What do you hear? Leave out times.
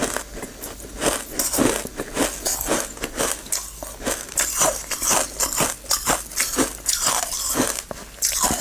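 Close-miked biting and chewing of frozen shaved-ice chunks: squeaky, crackling crunches in quick irregular succession throughout.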